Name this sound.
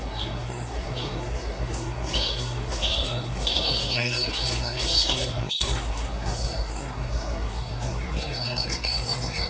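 bird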